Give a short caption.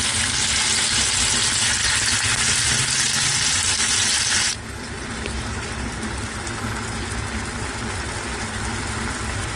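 Small minced-meat meatballs frying in hot oil in a pan with a steady sizzle.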